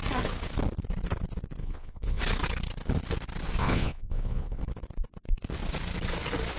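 Loud, heavily distorted crackling noise that cuts out briefly a few times around the middle.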